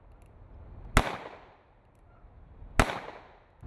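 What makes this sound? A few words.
revolver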